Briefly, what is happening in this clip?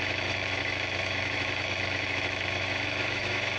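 A big mixer running steadily with an even, unchanging machine hum.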